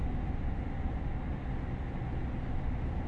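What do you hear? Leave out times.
Onboard sound of an ET122 diesel railcar's Komatsu SA6D140HE-2 turbo diesel and DW21 transmission.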